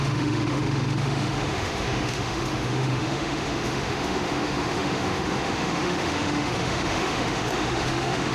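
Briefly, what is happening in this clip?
A steady low hum and hiss of machine background noise, with faint scraping as a knife blade scores the foil pouch of a Samsung lithium-ion polymer phone battery.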